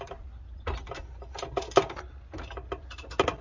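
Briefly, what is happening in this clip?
Climbing an aluminium ladder.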